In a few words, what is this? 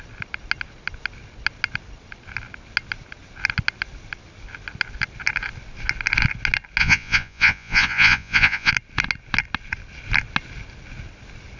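horse hooves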